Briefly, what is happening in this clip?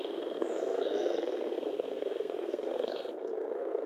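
Breeding chorus of many male European common frogs (Rana temporaria) calling at once: a continuous deep grumbling made through their vocal sacs, the males' mating call.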